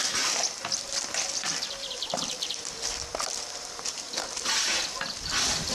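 A ball being hit back and forth with plastic paddle rackets: several sharp knocks, irregularly spaced, with feet scuffing and crunching on gravel between them.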